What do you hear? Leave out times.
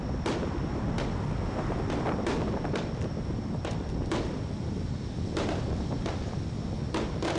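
Distant aerial fireworks going off in an irregular string of sharp bangs, each trailing a rolling echo, over a steady low rumble.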